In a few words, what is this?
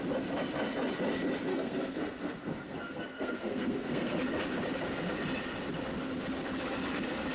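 train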